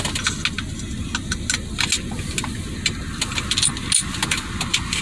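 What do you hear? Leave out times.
Sharp metallic clicks and clacks of a Stoeger Cougar 8040 .40-calibre pistol being reassembled by hand, its slide and frame parts being fitted together.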